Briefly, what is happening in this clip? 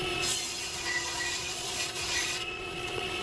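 Jet 10-inch table saw ripping 2x4 lumber lengthwise into narrow square strips: a series of cuts one after another over a steady running hum, with short lulls between passes.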